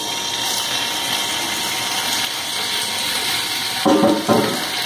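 Raw boneless chicken pieces sizzling steadily in hot oil in a frying pan, with a short louder sound about four seconds in.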